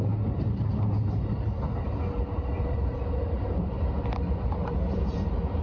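Electric train running along the track, heard from inside the driver's cab: a steady low rumble of wheels and running gear, with a couple of faint clicks in the last two seconds.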